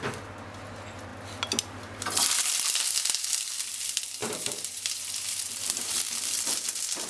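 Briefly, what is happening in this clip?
Sliced onions frying in hot oil in a non-stick frying pan.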